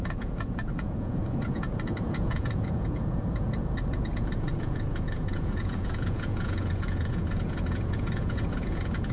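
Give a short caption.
Embraer 190 airliner rolling down the runway, heard from inside the cockpit: a loud, steady rumble of engines and wheels.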